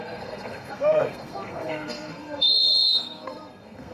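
Referee's whistle, one short blast of about half a second in the middle, the usual signal for the server to serve. Crowd voices and chatter run underneath.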